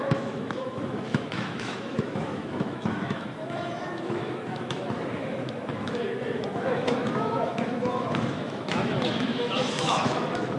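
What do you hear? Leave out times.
A basketball bouncing on a gym floor while players run and spectators talk and call out.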